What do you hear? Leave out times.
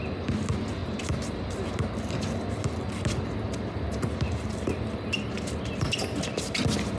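Basketball being dribbled on an outdoor hard court.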